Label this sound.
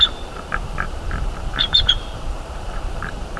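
animal calls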